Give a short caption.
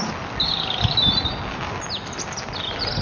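Small birds chirping and singing in repeated quick, high, sliding phrases over a steady outdoor background hiss. Soft, low footsteps fall a few times on a wet path.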